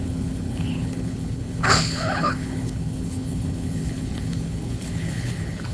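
A newborn baby's brief, squeaky vocalization about two seconds in, lasting about half a second, wavering in pitch, over a steady low hum.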